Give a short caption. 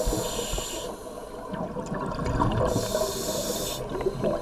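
Scuba diver breathing through a demand regulator underwater.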